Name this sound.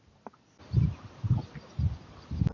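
cat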